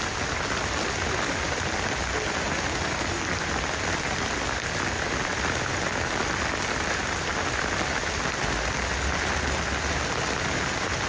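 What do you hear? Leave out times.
Torrential rain falling steadily, an even hiss of heavy rain on the ground and surfaces, with scattered sharper drop hits.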